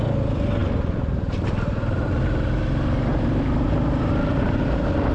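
Royal Enfield Classic 350's single-cylinder engine running under way on the road, heard from the handlebars with a steady rush of wind noise. Its note lifts slightly in the second half.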